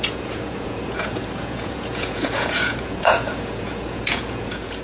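Kitchen knife slicing cooked tri-tip on a wooden cutting board: a few scattered sharp knocks of the blade against the wood, the loudest a little past three seconds in.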